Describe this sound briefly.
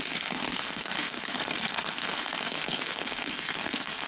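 Heavy rain falling steadily on the forest floor and leaves: a dense patter of countless small drops.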